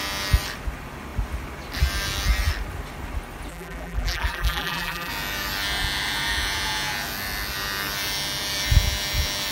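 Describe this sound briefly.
Electric pet grooming clippers buzzing steadily on a Shih Tzu's coat, with occasional low knocks.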